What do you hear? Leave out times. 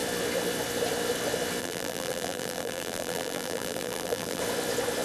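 Aquarium water running and bubbling steadily over a constant hum of tank equipment.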